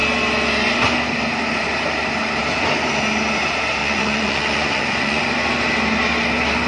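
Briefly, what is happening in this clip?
Diesel engine of a JCB tracked excavator running steadily under load while its bucket digs into a rocky hillside, with irregular knocks and clatter of rock and soil.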